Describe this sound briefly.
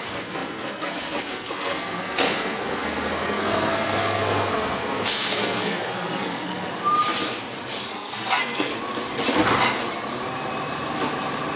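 CNG-powered CCC LET2 garbage truck with a Heil Rapid Rail automated side-loader body, its engine running as it creeps along and pulls up to the curb, pitch rising and falling with the throttle.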